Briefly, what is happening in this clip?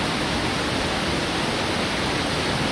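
Water of Brooks Falls pouring over the falls: a steady, unbroken rushing.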